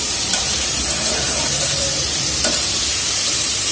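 Pabda fish curry simmering in a metal karahi with a steady sizzling hiss, and a metal spatula clicking lightly against the pan twice, about half a second in and again past the middle.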